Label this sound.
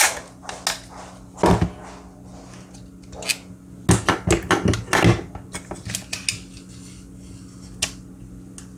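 drill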